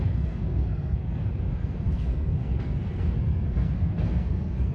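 Freight train rolling past at close range: a steady heavy rumble of cars on the rails, with a few faint clicks of wheels over rail joints.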